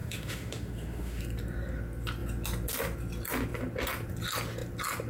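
Crunchy tortilla chips being chewed with the mouth close to the microphone. After a near-silent start, sharp crunches come roughly twice a second from about two and a half seconds in.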